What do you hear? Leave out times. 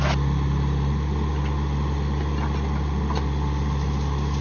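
Mini excavator's diesel engine running steadily while it works, a constant low hum, with a few faint clicks.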